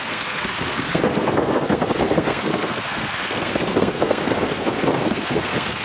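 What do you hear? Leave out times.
Heavy wind buffeting a boat-mounted camera microphone over the rush and splash of water along the hull of a Weta trimaran sailing fast in strong wind.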